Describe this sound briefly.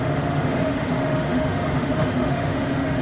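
Steady mechanical hum of running fans: a low drone with a faint steady whine over it.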